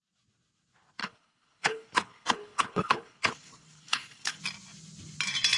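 A screwdriver prying the lid off a metal paint can: a series of sharp metallic clicks, roughly three a second, as it levers around the rim, then a short burst of rapid rattling clicks near the end.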